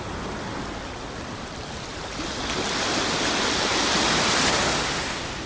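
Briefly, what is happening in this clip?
Sea waves washing on a shore: a steady wash of surf.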